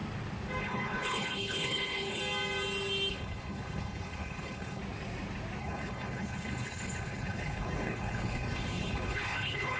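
Street traffic with engines running steadily, cut by a long vehicle horn blast starting about half a second in and held for nearly three seconds; another horn starts near the end.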